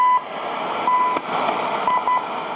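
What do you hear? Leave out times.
Shortwave time signal from CHU on 7850 kHz through a world band receiver.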